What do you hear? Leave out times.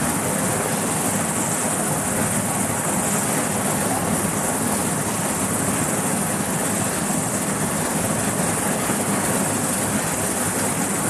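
Sikorsky S-61 helicopter running on the deck before lift-off, its turbine engines and turning rotors giving a loud, steady, high-pitched whine over a rushing noise.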